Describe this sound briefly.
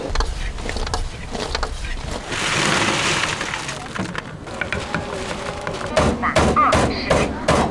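Food-stall clatter.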